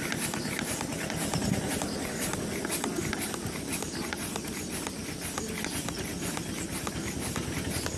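Aluminium mini bicycle hand pump worked in quick, steady strokes, inflating a flat mountain bike tyre: a light click on each stroke, about three a second.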